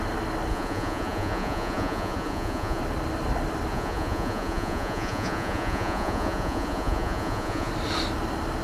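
Tow truck engine running steadily with a constant hum while its line is let down toward the water. A short high squeak comes near the end.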